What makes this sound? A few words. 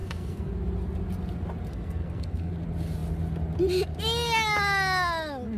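baby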